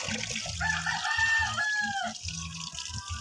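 A rooster crows once, starting about half a second in and lasting about a second and a half, with a falling end. Under it, tap water runs and splashes into a metal basin as fish are rinsed by hand.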